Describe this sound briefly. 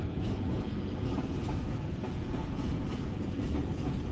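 Freight train of open-top coal wagons rolling past close by, steel wheels clicking over the rail joints in a steady clickety-clack over a continuous rolling noise.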